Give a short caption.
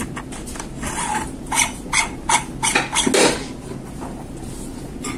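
Brass fittings are being handled and screwed onto the plastic threaded ports of a solenoid valve: a run of small clicks, ticks and thread rubbing.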